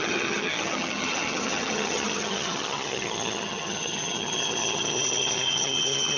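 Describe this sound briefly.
A jet aircraft passing overhead.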